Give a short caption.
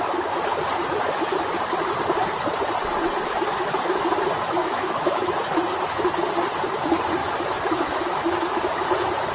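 Shallow river flowing over a rocky bed: a steady rushing babble of water over the stones, with brief small splashes here and there.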